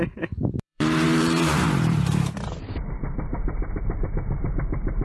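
Dirt bike engine revving hard with its pitch falling as the bike slides down in a rutted corner, then settling into a steady low chugging.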